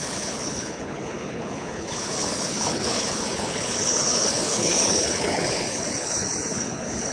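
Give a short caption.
A gauge 1 live-steam model locomotive running past with its carriages.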